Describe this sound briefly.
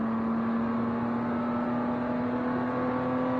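BMW race car's engine heard from inside the cockpit, pulling under load with its pitch climbing slowly through a long gear.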